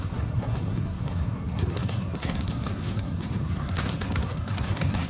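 Close-miked chewing of a mouthful of braised pork meatball: many small, soft wet mouth clicks over a low steady hum.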